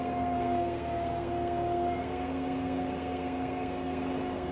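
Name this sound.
telehandler engine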